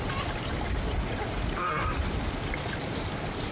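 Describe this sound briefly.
Steady rush of running water.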